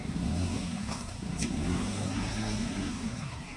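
A vehicle engine, motorcycle-like, revving up and falling back several times. There is a sharp click about one and a half seconds in.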